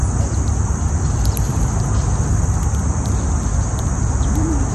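Insects singing in a steady high-pitched drone over a low rumble, with a few short chirps from house sparrows feeding on seed.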